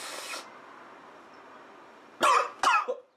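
A man takes a long sniff of a freshly cut red onion held to his nose, then coughs sharply three times about two and a half seconds later, reacting to the onion's sharpness.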